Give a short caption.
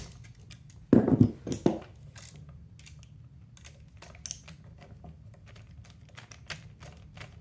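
Scattered small clicks and taps from hand-wiring an electrical outlet: the neutral wire is hooked around the outlet's screw terminal and the screw is tightened with a screwdriver.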